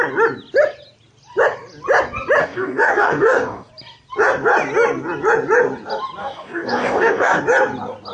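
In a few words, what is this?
dog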